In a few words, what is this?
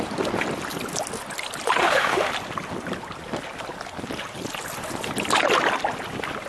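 canoe paddle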